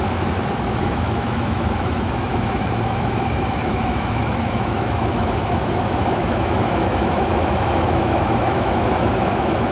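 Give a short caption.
Running noise of an Osaka Metro 22 series subway train heard from inside the passenger car in a tunnel.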